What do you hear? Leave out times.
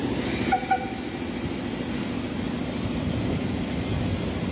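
EF65 electric locomotive creeping slowly along the track toward tank cars to couple up, with a steady low running rumble.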